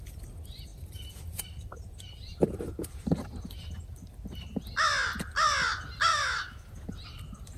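A crow cawing three times in quick succession, about two-thirds of the way through. Before that come a few light clinks of a spatula against a stainless steel mixing bowl.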